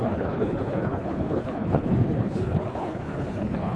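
Outdoor rugby field ambience: distant voices of players and onlookers calling out, over a steady low rumble of wind on the microphone, with one short knock about two seconds in.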